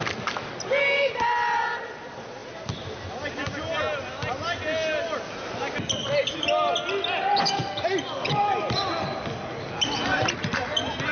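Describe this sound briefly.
A basketball bouncing on a hardwood court, with sneakers squeaking and voices echoing in a large arena.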